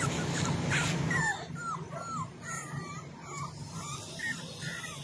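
Beagle puppies whimpering and whining, many short high whines rising and falling in pitch.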